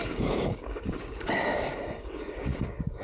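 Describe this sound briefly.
Mountain bike rolling over a rough dirt trail: the bike rattles and knocks over the bumps, with tyre and wind rush.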